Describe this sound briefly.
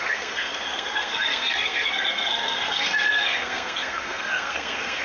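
A dense, overlapping chorus of bird-like chirps, squeaks and short rising and falling whistles, with a buzzing trill high above them and slow wavering tones lower down.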